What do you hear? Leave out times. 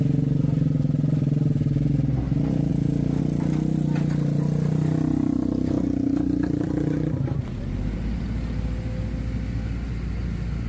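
Heavy truck diesel engine running under load on a steep climb.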